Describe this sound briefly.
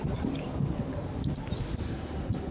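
Typing on a smartphone's on-screen keyboard: scattered, irregular short clicks of keys being tapped.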